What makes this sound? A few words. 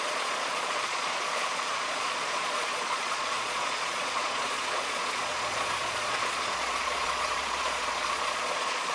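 stream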